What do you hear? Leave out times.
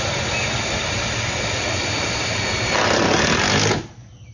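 Cordless drill running as it drives a screw through the metal roof rake trim.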